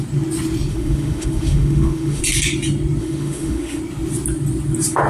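A puppy chewing and mouthing a plastic toy: scattered soft crunches and crackles over a steady low hum, with one brief sharper sound about five seconds in.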